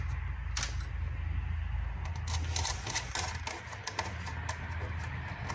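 Light, irregular clicks and taps as the electric fan assembly and small metal fasteners are handled and set into an aluminum fan shroud, over a low steady hum.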